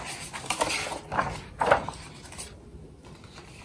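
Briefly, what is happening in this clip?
Pages of a hardcover picture book being turned and handled: a run of rustling paper swishes.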